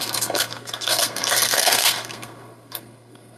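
Crinkly rustling of paper and thin translucent sticker-book sheets being handled, in two spells in the first half, louder in the second. It fades to a couple of faint taps near the end.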